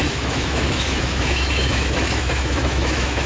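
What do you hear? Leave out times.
Freight train of container wagons rolling past: a steady rumble of wheels on rail with clickety-clack over the rail joints.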